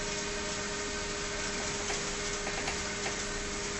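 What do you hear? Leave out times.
Inside a 2009 Gillig Advantage transit bus moving at a steady speed: its Cummins ISL diesel and Allison B400R transmission running with a steady, unchanging howl over road noise.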